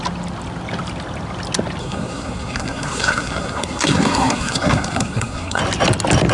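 Water lapping against a small fishing boat's hull, with a sharp knock on the boat about four seconds in and then several irregular clunks.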